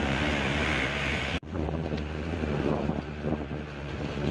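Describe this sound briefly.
Inside a moving 3/4 bus: steady engine drone and road noise, with wind rushing in through the open door.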